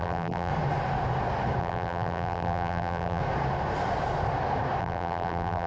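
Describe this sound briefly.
Passenger train running at a steady speed, heard from inside the carriage: a continuous, even rumble of wheels and running gear with a constant hum over it.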